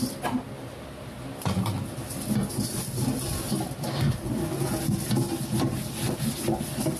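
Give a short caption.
Hands rubbing coarse salt over a raw whole chicken in a stainless steel bowl: irregular wet, gritty scraping and squelching, with many small clicks and knocks against the metal bowl.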